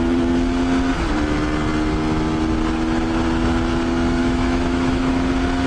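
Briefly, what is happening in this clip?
KTM Duke 200's single-cylinder engine under full-throttle acceleration, revving up and shifting up through the gears, each shift a short dip in pitch.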